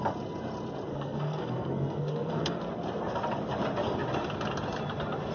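Historic electric tram running past close by: steel wheels rolling on the rails with clicks and rattles from the running gear, and a low hum for about two seconds starting around half a second in.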